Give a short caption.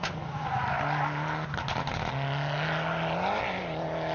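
Mitsubishi Lancer Evolution rally car's turbocharged four-cylinder engine under load as the car slides through a gravel corner, tyres scrabbling on loose stones. The engine note steps and rises in pitch a few times, with a few sharp cracks.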